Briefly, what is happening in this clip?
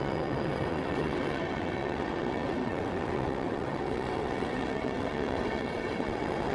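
Passenger train coaches rolling past close by: a steady rumble of wheels on rail, with faint high wheel squeal.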